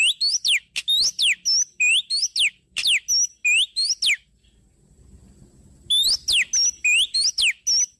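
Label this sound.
magpie-robin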